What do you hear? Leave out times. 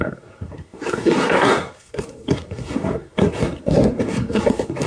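Cardboard being handled and worked by hand on a desk: irregular scraping and rustling with many sharp knocks and clicks.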